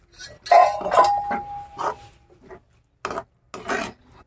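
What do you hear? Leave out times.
Steel spatula clinking and scraping against a metal kadai as curry is stirred.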